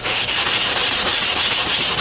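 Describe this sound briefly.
320-grit sandpaper rubbed by hand in quick back-and-forth strokes over the puttied seam on the rim of a plastic model saucer, a steady scratchy rasp.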